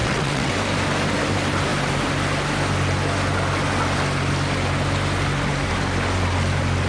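Motorboat engine running steadily at slow harbour speed, a low hum that shifts slightly in pitch just after the start, over a steady hiss of wind and water.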